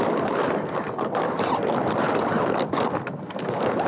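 A jib being hoisted by hand: the halyard is hauled in pull after pull, with an uneven rustle of rope and sail cloth.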